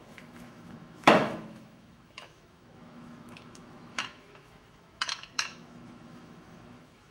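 Metal clanks and clinks as a steel steering rack and a hand tool are handled on a workbench: one loud ringing clank about a second in, then four lighter knocks, two of them close together near the end.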